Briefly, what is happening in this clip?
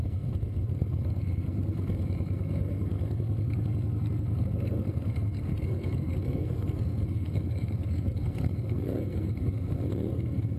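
Motorcycle engines running at low parade speed, heard from on the bike. The note is steady.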